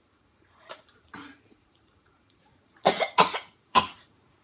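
A boy coughing and gagging, three harsh coughs about two and a half seconds in, the first two close together, as he reacts to a foul-tasting Bean Boozled jelly bean.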